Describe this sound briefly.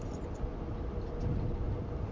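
Steady low rumbling noise with a faint steady hum and a few faint scattered clicks.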